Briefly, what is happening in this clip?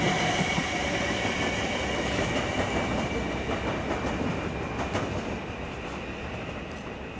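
A long container freight train passes close by, its wagons' wheels clacking over the rail joints in a steady rhythm.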